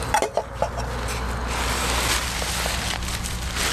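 A metal camping pot lid clinks and knocks three or four times, sharply, about half a second in, followed by plastic bag and dry leaves rustling as the spilled pot is handled on the ground.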